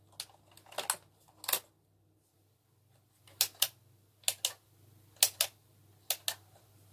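Plastic plug being handled and pushed into a multi-socket power strip, with a few clattering clicks, then the strip's rocker switch clicked on and off four times, a pair of sharp clicks about once a second, switching the LED bulb in the newly wired lamp holder on and off as a test.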